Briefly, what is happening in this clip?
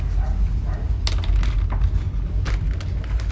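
Plastic bag crinkling in a few short, separate rustles as it is handled and opened to get a cookie out, over a steady low room rumble.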